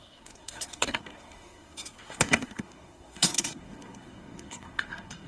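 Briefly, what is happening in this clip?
Irregular metallic clinks and knocks from steel Smith machine parts being handled and fitted together during assembly.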